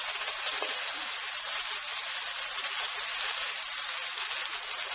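Broccoli and onions sizzling steadily as they are stir-fried in a pan.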